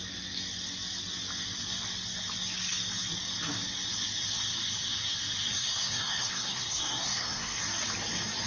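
Steady high-pitched insect chorus, with a couple of brief sharp clicks, about two and a half seconds in and again about six and a half seconds in.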